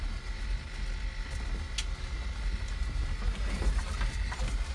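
Cabin sound of a 4x4 crawling over a rocky dirt track: a steady low rumble from the engine and drivetrain, with knocks and rattles from the body and suspension over the stones, the sharpest about two seconds in.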